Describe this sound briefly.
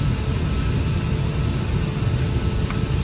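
Steady low rumble inside a jet airliner's cabin while it taxis toward the runway before takeoff.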